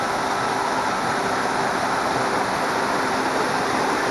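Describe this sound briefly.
Waterfall and the rocky stream below it: a steady, unbroken rush of falling and running water.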